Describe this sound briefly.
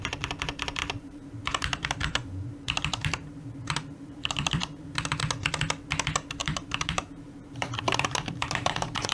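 Typing on a handwired mechanical keyboard with a 3D-printed plate and XDA-profile keycaps: a sound test of rapid key clicks and clacks.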